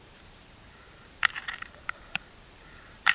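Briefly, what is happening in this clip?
Bursts of sharp clicks and knocks heard underwater, in five clusters.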